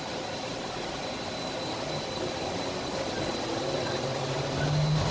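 Skylink people-mover car running along its guideway, heard from inside the cabin: a steady running noise that grows louder. From about five seconds in, a motor whine comes in and rises in pitch as the train picks up speed.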